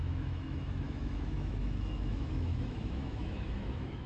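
Steady low rumble of town-centre background, with distant road traffic the main part of it.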